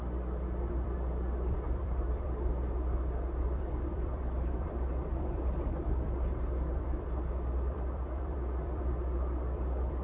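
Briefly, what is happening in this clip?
A car driving along a road: a steady low rumble of engine and tyre noise.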